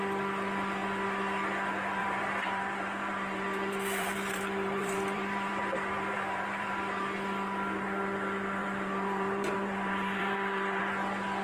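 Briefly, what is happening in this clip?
Steady machine hum like a running motor.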